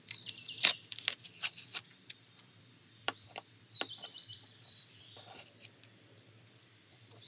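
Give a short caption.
Small birds chirping and singing in short repeated phrases. Over them come scattered sharp clicks and scratches from a craft knife cutting paper on a cutting mat and from handling clear plastic film.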